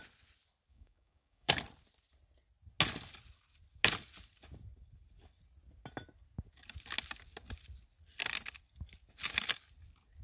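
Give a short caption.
Dry wood cracking and snapping as firewood is broken up: a few sharp, spaced cracks.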